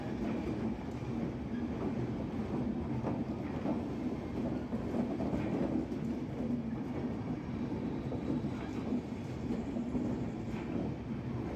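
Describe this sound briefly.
Indian Railways LHB passenger coaches rolling past at speed: a steady, continuous rumble with the wheels clicking over the rail joints.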